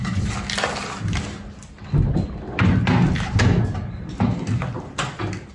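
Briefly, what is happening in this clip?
Metal grease filters being slid out of a stainless steel extractor hood and handled, giving several irregular clunks and scrapes of metal on metal.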